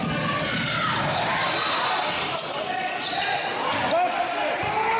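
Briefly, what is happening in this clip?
Basketball game in a large gym: a ball repeatedly bouncing on the hardwood floor, with players and coaches calling out over the play, all carrying in the hall's echo.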